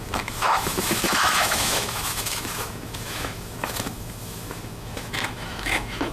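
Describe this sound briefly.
Window frosting film being unrolled and smoothed over glass: intermittent crinkling and rustling of the plastic sheet.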